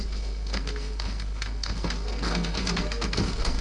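Computer keyboard typing, an irregular run of quick key clicks, over a steady low electrical hum.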